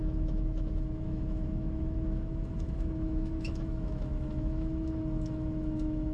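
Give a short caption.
Snow groomer (snowcat) heard from inside its cab as it drives along a snowy trail: the engine and tracks run steadily with a constant whine over a low rumble. It is only travelling, not grooming.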